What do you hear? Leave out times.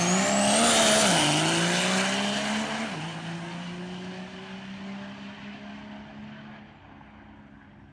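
Diesel drag-race pickup accelerating hard down the strip.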